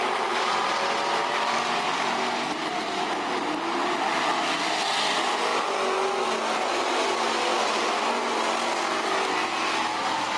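A pack of Outlaw Street Stock dirt-track race cars running at speed, their engines overlapping in a continuous, loud din. About halfway through, one car passes closer.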